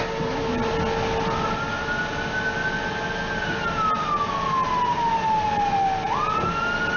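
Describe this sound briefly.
A siren wailing, rising and slowly falling.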